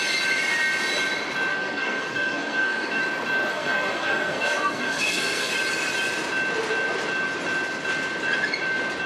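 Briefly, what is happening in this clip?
Freight cars of a long manifest train rolling past.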